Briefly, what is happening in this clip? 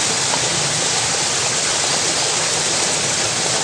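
Steady rush of water flowing along an irrigation channel, pouring out of a culvert under a stone crossing.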